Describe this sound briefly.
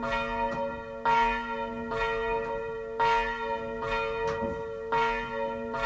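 Church bell swung by hand on a rope, its clapper striking evenly in a steady beat, strike after strike over the bell's sustained ringing hum. The even rhythm shows the bell is swinging fully and the ringer is holding the beat.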